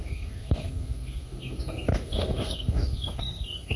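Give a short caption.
Small birds chirping outdoors, short high chirps scattered throughout, with a few sharp clicks.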